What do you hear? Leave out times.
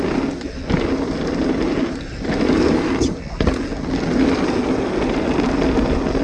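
Mountain bike rolling down a dirt singletrack: knobby tyres rumbling over dirt and leaf litter, with frequent knocks and rattles from the bike as it hits bumps.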